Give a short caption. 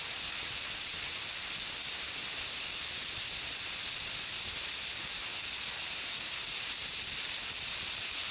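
Loud, steady rush of wind over the microphone of a camera mounted on a moving motorcycle, a hiss that stays even throughout.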